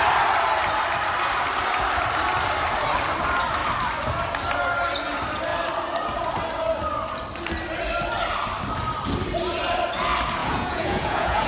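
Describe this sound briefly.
A basketball dribbling on a gym floor during live play, under the voices and shouts of players and spectators.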